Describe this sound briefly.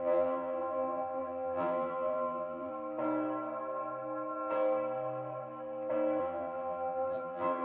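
Augustin.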